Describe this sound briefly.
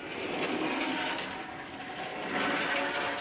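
A large flat board dragged across wet concrete, scraping in two long surges.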